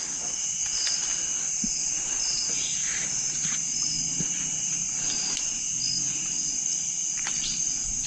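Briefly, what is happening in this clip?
Night-time insect chorus of crickets: a steady, high-pitched trill with a pulsing chirp beneath it, broken by a few faint clicks and one sharp click late on.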